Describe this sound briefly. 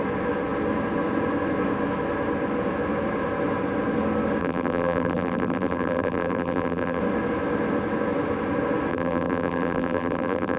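A steady machine hum with several held tones over a low rumble, unchanging throughout, with a few faint high squeaks now and then.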